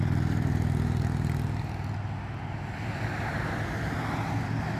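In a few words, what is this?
motorcycle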